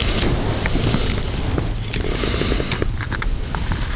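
Hands scooping damp, crumbly groundbait and packing it into a small fishing feeder: soft crunching with scattered small clicks and ticks.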